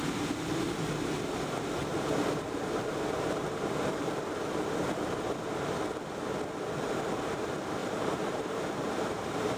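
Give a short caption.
Steady cabin noise inside the cockpit of a Cessna Citation Encore business jet as it rolls along the runway.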